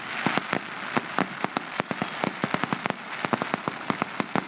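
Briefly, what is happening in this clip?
Fireworks going off in a dense barrage.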